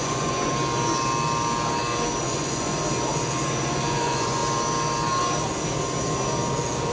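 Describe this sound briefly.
EMAR ECNC8040CM BT30 CNC machining centre running, its spindle turning and the cutter milling a metal block: a loud, steady machining whine.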